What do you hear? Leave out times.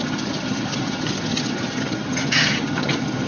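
Food sizzling and frying in a pan.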